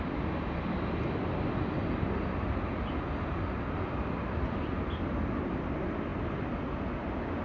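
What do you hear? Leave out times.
Airbus A330 twin-engine jet airliner at takeoff thrust: a steady, loud jet roar that eases slightly as the aircraft climbs away.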